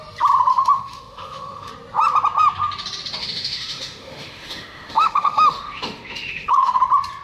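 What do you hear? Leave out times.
Zebra dove (perkutut) cooing over and over.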